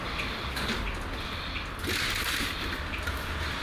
Night outside the convenience store, Late night street, Traffic sound, Truck unloading, Game Machine Noise, Dog
Binaural recordings, Sony PCM D100+ Soundman OKM II
Pingtung County, Taiwan